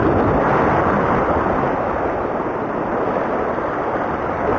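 Waves breaking and washing over a rocky reef edge, with wind on the microphone; a little louder in the first second as a wave comes in, then a steady wash.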